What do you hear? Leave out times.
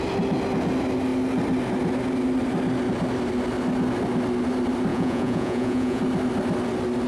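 JR 117 series electric multiple unit passing at speed without stopping.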